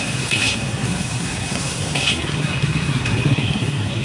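A steel ladle scraping and clinking against an iron wok as vegetables are stir-fried, with two sharp clinks, under a steady low mechanical rumble.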